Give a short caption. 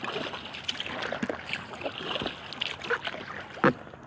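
Kayak paddle strokes in calm lake water: the blades dipping and splashing, with water trickling off them.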